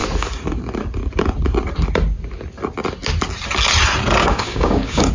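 A hardcover picture book's paper page being handled and turned by hand: a soft rustle with a few light taps and crinkles, loudest around four seconds in as the page turns over.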